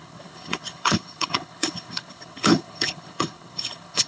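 Trading cards being handled and flipped through in a stack, with faint scattered clicks and flicks of card stock, about ten in all, the loudest about two and a half seconds in.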